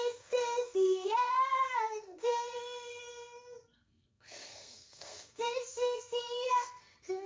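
A child singing unaccompanied in a high voice, holding notes that swoop up and then fall. A little past the middle the singing breaks off for a breathy, unpitched stretch, then the held notes return.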